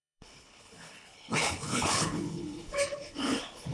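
An animal vocalising aggressively as it attacks another: a few loud, short outbursts starting about one and a half seconds in, then a shorter pitched cry near the end.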